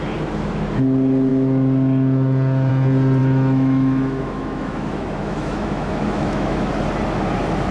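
Ferry's ship horn giving one long, steady low blast of a bit over three seconds, starting about half a second in. Under it is a continuous rumble of wind and ship's engines.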